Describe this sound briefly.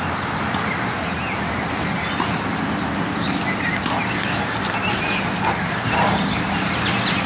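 Outdoor park ambience: birds chirping over a steady low hum.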